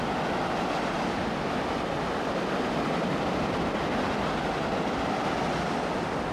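Ocean surf washing onto a beach, a steady, even rush of breaking waves.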